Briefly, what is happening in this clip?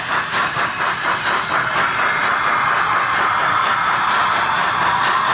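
ESU LokSound V5 micro sound decoder in a Roco H0 model of a DR class 93 steam tank locomotive, playing an even run of quick steam exhaust chuffs with hiss through its small speaker as the train runs.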